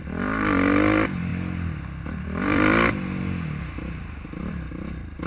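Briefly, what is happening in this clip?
Suzuki dirt bike engine revving up and falling back again and again as it is ridden hard on a motocross track, with scattered clattering knocks from the bike.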